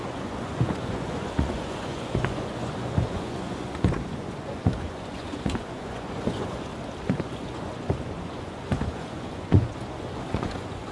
Sound effects > Human sounds and actions
footsteps-wood-docker-sea
recorded with zoom h6
seaside, dock, wood, footsteps